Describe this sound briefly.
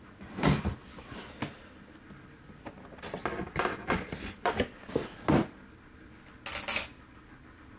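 Handling noises from a cardboard box being moved and turned: scattered sharp knocks and clicks.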